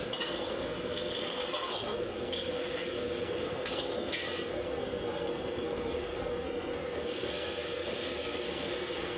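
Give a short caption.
Vegetables sizzling in hot oil and being stirred and scraped with a metal ladle in a steel wok, over the steady rumble of a gas burner.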